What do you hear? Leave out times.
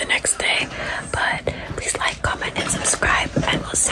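A woman whispering close to the microphone, in short phrases with brief pauses.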